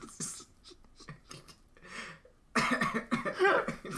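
A man laughing hard with coughs: soft breathy bursts at first, then loud coughing laughter near the end.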